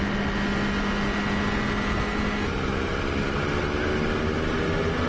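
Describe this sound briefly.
Sport motorcycle engine under way with wind rush on the microphone. The engine note holds steady.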